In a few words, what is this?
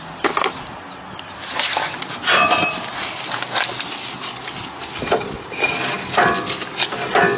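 impact wrench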